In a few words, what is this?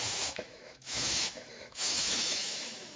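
hiss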